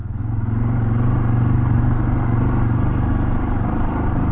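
Yamaha XT 600 E's air-cooled single-cylinder four-stroke engine running under throttle off-road. It picks up over the first second, then pulls at a steady pitch.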